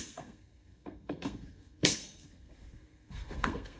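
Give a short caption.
Irregular clicks, taps and knocks of plastic kids' ride-on car parts being handled and fitted together.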